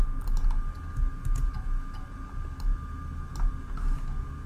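Irregular clicks from a computer keyboard and mouse, roughly one or two a second, as shortcuts are pressed and objects selected. A faint steady hum runs underneath.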